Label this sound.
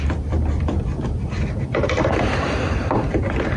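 plastic clip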